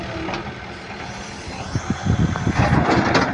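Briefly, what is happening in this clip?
Backhoe loader's diesel engine running while the boom and bucket work in the trench, the engine growing louder and quieter as it takes the load.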